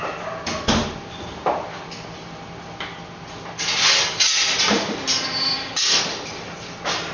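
Husky puppy gnawing on a chew stick: irregular clicking, scraping and knocking, loudest in a cluster about halfway through.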